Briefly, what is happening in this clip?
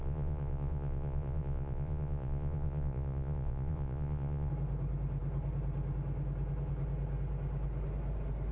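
Semi truck's diesel engine running as it drives, heard inside the cab.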